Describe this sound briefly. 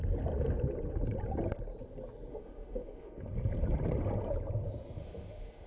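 Scuba diver breathing through a regulator underwater: a hiss on each inhale.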